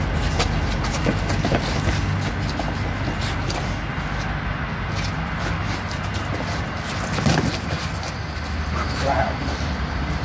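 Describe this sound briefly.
Inflatable plastic toy hammers striking in a mock fight.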